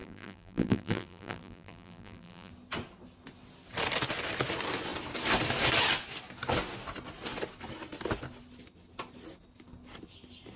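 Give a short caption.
Packaging being handled: plastic bags and wrapping crinkling and rustling.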